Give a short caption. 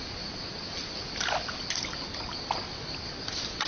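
Steady high-pitched insect chorus, one unbroken buzz.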